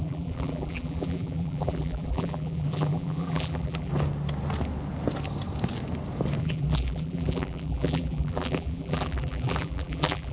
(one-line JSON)
{"title": "Södra Latin, Footsteps", "date": "2011-07-17 14:26:00", "description": "Footsteps in park, for World Listening Day 2011.", "latitude": "59.32", "longitude": "18.07", "timezone": "Europe/Stockholm"}